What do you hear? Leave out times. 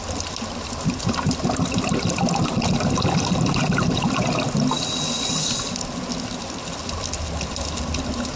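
Scuba regulator breathing underwater.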